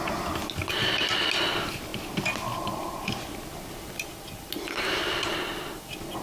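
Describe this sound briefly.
Light clicks and taps from handling a perforated circuit board and bending its component leads, with brief rustling in between.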